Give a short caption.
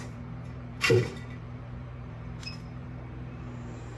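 Workbench handling sounds: a light click.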